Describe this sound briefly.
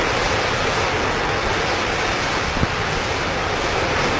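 Steady roaring rush of a burning oil-well blowout, gas and flame jetting uncontrolled from the well, with a few faint knocks.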